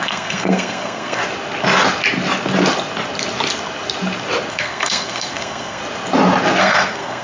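Close-miked eating sounds: wet chewing and lip smacking with scattered small clicks, and a couple of louder mouth-noise bursts about one and a half seconds in and near the end.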